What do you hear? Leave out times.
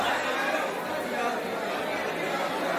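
Crowd chatter: many people talking at once in overlapping voices, a steady hubbub with no single speaker standing out.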